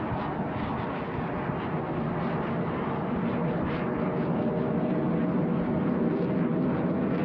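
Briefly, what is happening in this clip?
Aircraft passing overhead.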